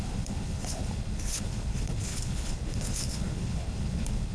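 Bone folder rubbed over clear book tape on a paperback cover, a few short, irregular scrapes as it smooths out bubbles and creases. Under them runs a steady low hum.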